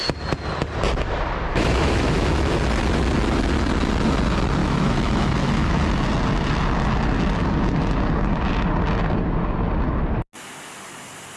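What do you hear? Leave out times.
Ballistic missile rocket motor at launch.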